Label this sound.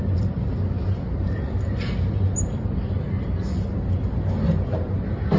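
hum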